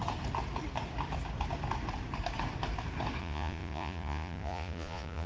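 Hooves of a pair of draught horses clip-clopping at a walk on the street as they pull a horse-drawn omnibus carriage. The hoofbeats fade in the second half as the carriage moves off.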